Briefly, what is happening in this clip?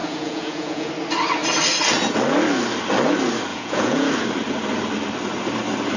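Chevrolet Corvette Grand Sport's carburetted V8 running in the paddock with the bonnet open.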